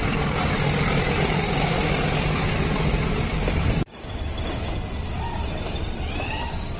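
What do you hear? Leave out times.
Nilgiri toy train coach running along the track behind a diesel locomotive: a steady rumble of wheels and engine.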